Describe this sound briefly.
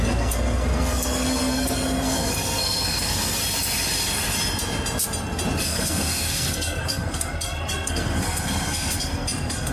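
EMD GP40-2 diesel locomotive sounding its horn.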